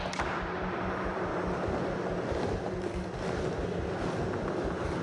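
Skateboard wheels rolling on a skatepark surface, a steady rumble, with a sharp clack of the board at the start and a few more clacks near the end.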